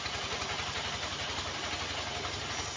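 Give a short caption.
Engine-driven band sawmill running steadily while ripping a log lengthwise: a constant engine drone under a high-pitched hiss from the blade in the wood that swells and drops back several times.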